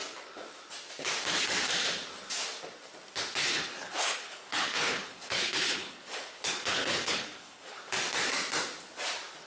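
Boxing gloves punching a floor-to-ceiling ball: sharp smacks in quick combinations, often two or three close together with short gaps between, several a second.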